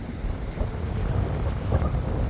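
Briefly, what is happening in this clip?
Wind buffeting the microphone over the wash of surf on a beach.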